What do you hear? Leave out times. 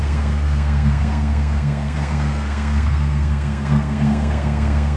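Boat motor running steadily at cruising speed, a low even hum, with water rushing and splashing along the hull.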